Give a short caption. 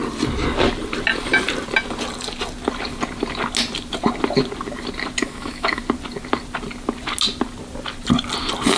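A man eating spicy stir-fried instant noodles close to the microphone: slurping and chewing.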